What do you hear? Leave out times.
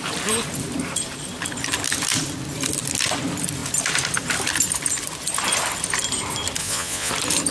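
Scattered sharp clinks and rattles of shells and gravel stirred up by dogs playing and a puppy mouthing a shell on the beach.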